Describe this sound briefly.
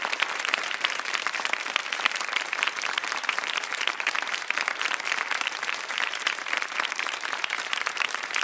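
Studio audience applauding.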